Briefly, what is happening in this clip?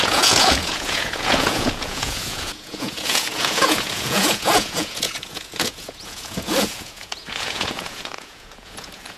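Nylon tent fabric rustling and crinkling as it is handled and spread out, with scattered sharp clicks and knocks.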